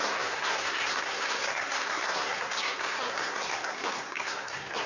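Audience applauding, many hands clapping together; the clapping thins out and dies away near the end.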